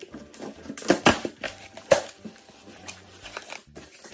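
Large cardboard shipping box being opened by hand, its flaps and tape crinkling and scraping irregularly, with sharper rasps about a second in and again about two seconds in.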